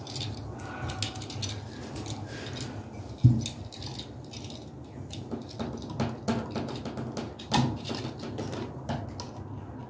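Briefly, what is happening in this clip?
Screwdriver working the terminal screws of a 15 amp duplex receptacle held in the hand: scattered small metal clicks and scrapes.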